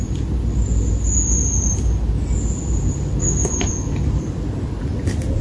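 Wind rumbling on the microphone, with a faint high chirp, one short steady note repeating about once a second, and a few soft clicks.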